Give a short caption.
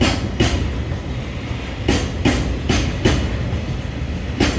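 Taki 1000 oil tank wagons of a departing freight train rolling past at low speed.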